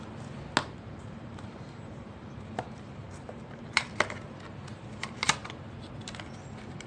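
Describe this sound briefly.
Cardboard packaging of a phone charger being handled and opened by hand: scattered sharp clicks and taps as the inner tray is slid out of its sleeve and a flap is lifted, over a low steady hum.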